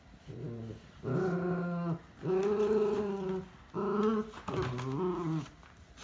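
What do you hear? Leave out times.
Miniature schnauzer growling in play while tugging at an empty cardboard box. It gives about five drawn-out, pitched growls in a cluster, a pause.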